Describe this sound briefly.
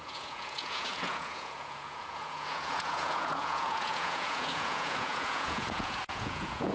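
A bunch of road racing bicycles sweeping past close by.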